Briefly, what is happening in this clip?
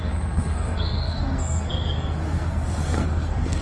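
Outdoor background noise: a steady low rumble.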